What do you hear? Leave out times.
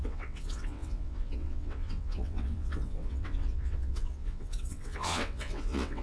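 Close-miked chewing and crunching of chocolate-coated ice cream bars.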